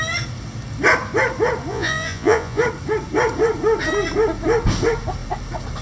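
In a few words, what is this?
chicken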